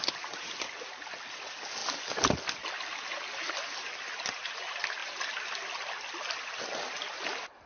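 Water trickling and sloshing, with scattered small clicks through it. It cuts off abruptly near the end, leaving a much quieter background with one more click.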